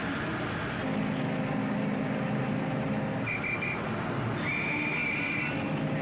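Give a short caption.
City street traffic: a steady rumble of car engines with car horns honking many times, some single longer blasts and some quick runs of short toots.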